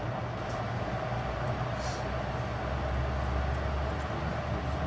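Amtrak Pacific Surfliner train heard from inside a passenger car as it moves slowly out of a station: a steady low rumble and hum that strengthens a little in the second half, with a short hiss about one and a half seconds in.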